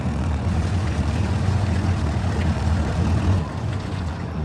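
Heavy-duty dual-rear-wheel pickup truck's engine running under load, straining to pull a heavy boat on its trailer up the ramp. A steady low rumble that eases slightly about three and a half seconds in.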